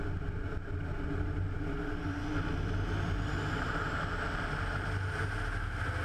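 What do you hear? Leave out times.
Rotec R3600 nine-cylinder radial engine of a Hatz biplane running in flight, heard with loud rushing air over the wing-mounted camera.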